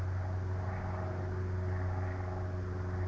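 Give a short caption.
An engine drones steadily over a low rumble, its pitch drifting slowly up and down.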